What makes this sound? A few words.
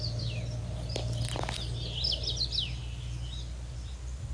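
birds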